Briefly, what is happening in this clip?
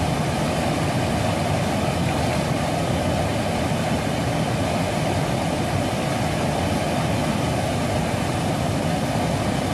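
Steady rushing of a rocky mountain stream running over shallow rapids.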